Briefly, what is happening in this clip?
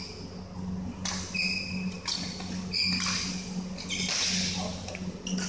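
Badminton rally.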